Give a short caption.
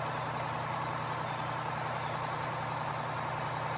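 Heavy truck's diesel engine running steadily at idle.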